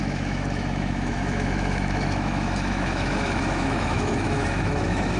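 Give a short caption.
John Deere 790 compact tractor's three-cylinder diesel running steadily with its 5-foot PTO rotary cutter engaged as it drives across the field.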